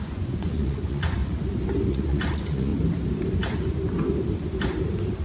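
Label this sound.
tarp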